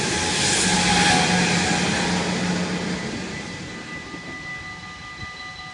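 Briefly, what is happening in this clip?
Level-crossing bells ringing steadily while a DM '90 diesel multiple unit passes.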